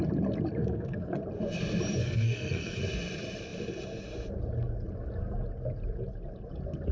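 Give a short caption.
A scuba diver breathing through a regulator underwater.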